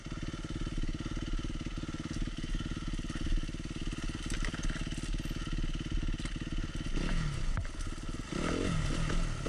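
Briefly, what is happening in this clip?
Suzuki RM-Z250 four-stroke dirt bike engine revving in repeated surges, pitch climbing and dropping, while the bike pushes through brush with branches scraping and clattering against it.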